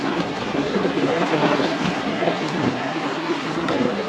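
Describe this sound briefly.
Sea waves washing against a rocky shore, a steady rush of water.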